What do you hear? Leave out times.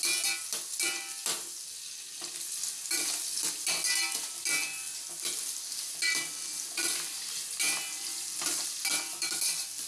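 Chopped shallots sizzling as they fry in oil in a stainless steel pot, with a metal spoon stirring and clinking against the pot in quick, irregular strokes.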